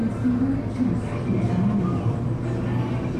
Strip District, Pittsburgh, PA, USA - greyhound station
greyhound station, pittsburgh
24 January 2011, 18:53